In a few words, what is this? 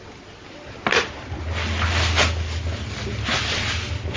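plastic bag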